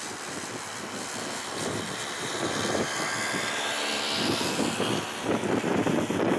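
Airliner passing, its engine noise swelling to a peak with a rising whine a little past halfway. Gusts of wind buffet the microphone near the end.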